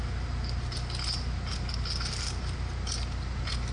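Clay poker chips clicking against one another as a player handles and riffles a stack at the table: a run of light, irregular clicks over a steady low room hum.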